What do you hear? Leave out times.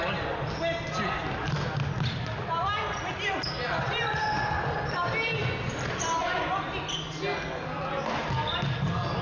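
Echoing gym sound of an indoor game: players' indistinct voices calling out, with repeated thuds of feet on the hardwood floor.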